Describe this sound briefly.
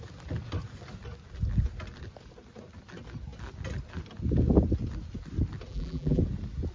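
A horse-drawn carriage moving across grass.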